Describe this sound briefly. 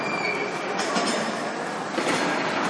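Ice hockey rink ambience: a steady wash of noise from skates on the ice and indistinct voices around the rink.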